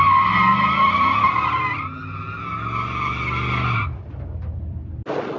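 Pickup truck's tyres squealing in a burnout, a steady high squeal over the engine revving up, cutting off about four seconds in. Near the end, wind buffets the microphone from a moving vehicle.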